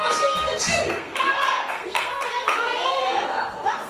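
A church congregation calling out in many overlapping voices, with hands clapping.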